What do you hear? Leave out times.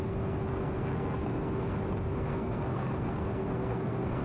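A 1000cc inline-four sport bike at a steady cruise, its engine holding one even pitch under a constant rush of noise.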